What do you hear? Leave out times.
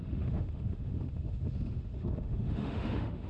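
Wind buffeting an action camera's microphone during a ski run downhill, with the hiss of skis sliding on groomed snow.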